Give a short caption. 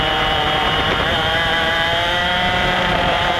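IAME X30 125cc two-stroke kart engine, heard from on board at racing speed.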